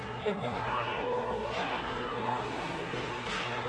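A voice at a youth ice hockey game holds one long call of nearly three seconds that slowly falls in pitch, over the steady din of the rink. Two short sharp sounds from the play on the ice come about two and three and a half seconds in.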